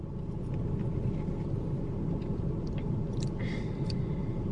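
Steady low rumble of a car idling, heard from inside the cabin, with a few faint small clicks.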